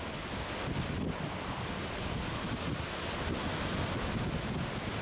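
Pacific Ocean surf breaking over rocks and washing up a sandy beach, a continuous rushing wash, with wind buffeting the microphone and adding a rough low rumble.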